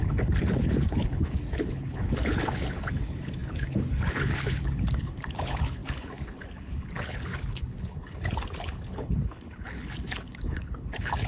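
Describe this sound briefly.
Kayak being paddled through water: irregular splashes from the paddle and water slapping the hull, over a steady rumble of wind on the microphone.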